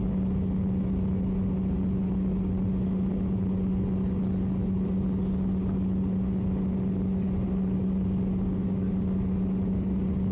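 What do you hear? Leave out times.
Airbus A320 cabin noise while taxiing.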